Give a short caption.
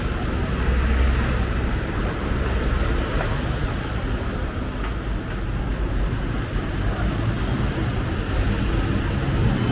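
Busy city road traffic: a steady wash of engine rumble and tyre noise from passing cars and other vehicles.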